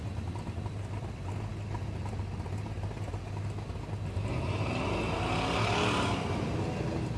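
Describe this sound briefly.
Off-road rock-crawler buggy engines running steadily at low revs.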